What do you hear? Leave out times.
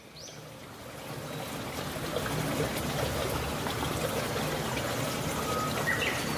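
Birds chirping now and then.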